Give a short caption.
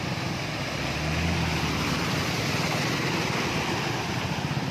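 Motorcycles riding through shallow floodwater on a road: small engines running under a steady rush of spraying water.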